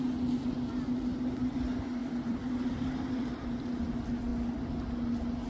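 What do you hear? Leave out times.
Motorboat engine running at speed with a steady, unchanging drone, over the rush of wind and water.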